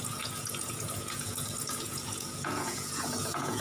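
Cashew nuts and raisins frying in hot fat in a nonstick pan: a soft, steady sizzle full of tiny crackles, with a couple of brief louder bursts near the end as they are stirred with a silicone spatula.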